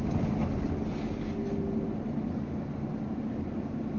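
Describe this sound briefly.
Scania K230UB bus's five-cylinder diesel engine and ZF gearbox running steadily as the bus drives along, heard from inside the passenger saloon with road noise.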